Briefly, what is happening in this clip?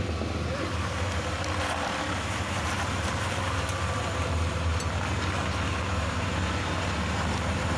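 Jeep Wrangler's engine running at low revs as it crawls over rock, a steady low drone that slowly grows louder as it comes closer.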